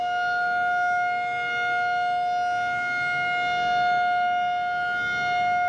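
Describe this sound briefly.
Federal Signal 2001-SRN rotating electromechanical warning siren sounding its steady alert tone, one held pitch that swells and fades as the horn turns toward and away from the listener. The siren has developed a wobble as it turns.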